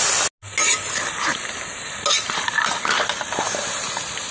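Steel ladle stirring chunks of raw pork in a metal wok, with scattered clinks and scrapes of the ladle against the pan. A soft sizzle at the start cuts out briefly about half a second in.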